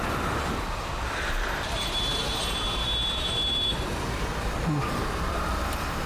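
Petrol-station forecourt noise: a steady low rumble of traffic and engines, with a thin high steady tone for about two seconds in the middle. Near the end come a few sharp clicks as the fuel nozzle is hung back on the dispenser.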